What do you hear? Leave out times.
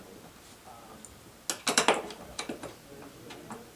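Small clicks and taps of curtain hardware and tools being handled, faint and scattered.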